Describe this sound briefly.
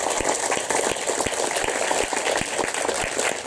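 An audience applauding: a dense run of clapping with many sharp individual claps standing out.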